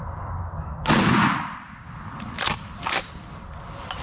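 A pump-action shotgun fires once, a sharp blast with a short echoing tail, then the slide is worked back and forward in two sharp clacks that eject the spent shell and chamber another, followed by a few light clicks.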